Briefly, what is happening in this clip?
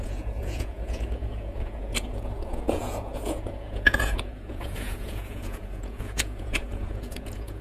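Metal spoon clinking and scraping against a stone mortar bowl (cobek) as fried tofu is scooped up, in many short sharp clicks, over the steady low hum of an electric fan.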